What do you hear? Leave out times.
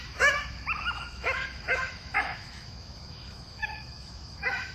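Young Belgian Malinois barking in short bursts.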